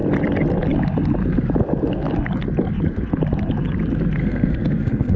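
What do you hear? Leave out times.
Dishwasher running, heard from inside the machine: water spraying and sloshing over the camera under a steady low hum.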